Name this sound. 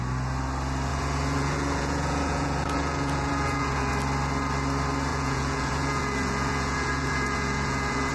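tractor engine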